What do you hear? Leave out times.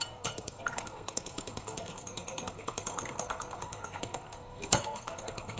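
A utensil beating egg in a glass bowl.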